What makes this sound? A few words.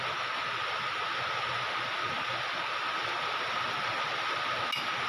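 background hiss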